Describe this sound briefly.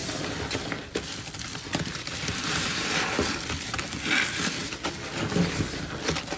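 Gloved hands repeatedly squeezing and kneading grout sponges loaded with a thick, foamy paste of pine cleaner and Comet cleanser.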